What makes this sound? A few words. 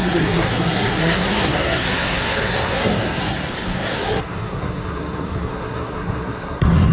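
ferry, wind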